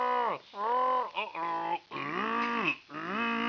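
Groan tube (moo tube) being tipped over and over, giving a series of drawn-out groans, each holding one pitch and then sliding down as it runs out.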